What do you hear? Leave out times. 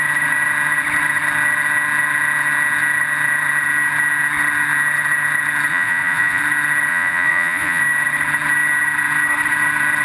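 Electric brushless motor and propeller of a Skywalker V3 FPV wing in flight, heard from the onboard camera: a loud, steady whine over a hiss of noise.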